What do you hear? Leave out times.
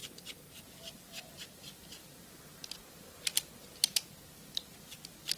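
Small, sharp metal clicks from a precision screwdriver working on a padlock's brass core to take the lock apart.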